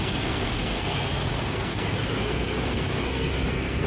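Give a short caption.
Steady engine and road rumble from a moving vehicle in city traffic.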